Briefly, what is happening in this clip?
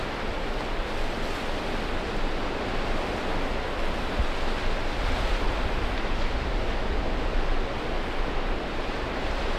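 Steady rushing noise of wind and sea surf.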